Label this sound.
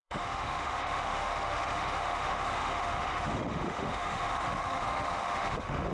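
truck engine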